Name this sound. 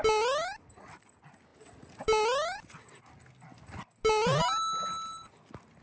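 dog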